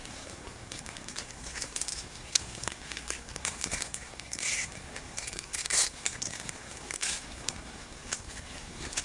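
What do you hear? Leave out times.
Hook-and-loop (Velcro) straps handled and pulled apart by hand, making irregular scratchy rips, with the crinkle of a clear plastic wrapper around them.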